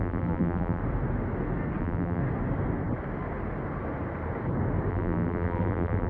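Steady outdoor city street background noise, a low even rumble with no distinct events.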